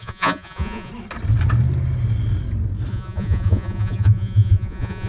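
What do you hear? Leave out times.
Keys rattling with a few sharp clicks.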